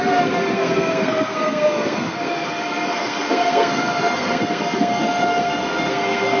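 Electric double-deck regional train moving past close by, its traction equipment giving a high whine over the rumble of the cars. The whine slides down in pitch over about two seconds, then holds steady.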